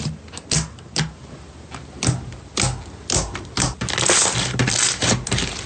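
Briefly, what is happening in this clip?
Hands pressing, squeezing and poking slime, making a string of sharp pops and crackles.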